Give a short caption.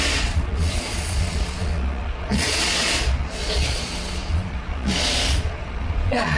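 A man breathing hard from exertion during slow step-ups.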